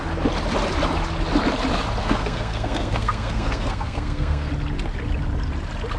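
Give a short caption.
Wind rumbling on the microphone over a steady wash of sea water against rocks.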